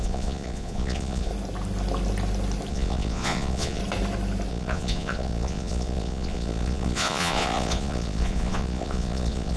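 Part-boiled basmati rice being tipped into a metal pot, soft scattered rustles and patters of the grains landing, with one louder rustle about seven seconds in. A steady low hum runs underneath.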